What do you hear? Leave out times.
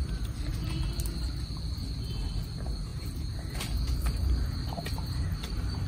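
Chickens foraging on gravelly ground, with scattered light clicks and taps of pecking and scratching, over a steady high insect drone and a low rumble.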